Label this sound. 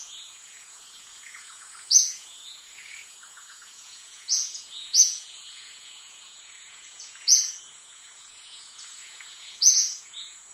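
bird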